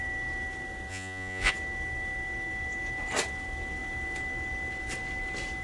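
A steady high whistle of two pitches from vintage amateur radio equipment, with a couple of light clicks.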